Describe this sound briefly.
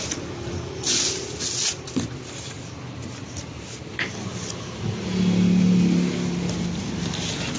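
Cardboard box and plastic wrapping being handled.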